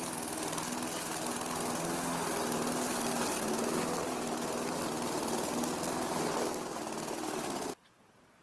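Hyundai HYM51SP self-propelled rotary lawnmower's 5 hp four-stroke petrol engine running under load while the mower cuts grass. It stops abruptly about seven and a half seconds in, leaving only faint outdoor background.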